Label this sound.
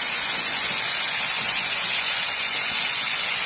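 frying food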